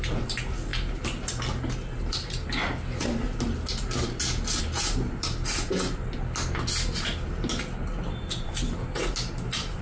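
Eating by hand: wet chewing, lip-smacking and many small irregular clicks as curry-soaked chicken and rice are chewed and fingers work the food against steel platters, over a low steady hum.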